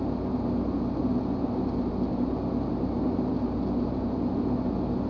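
TIG welding arc burning steadily on steel angle iron while an edge weld is run, an even hum without crackle or pops.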